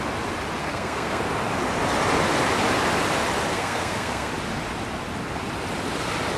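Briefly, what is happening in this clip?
Ocean surf: waves breaking and washing in.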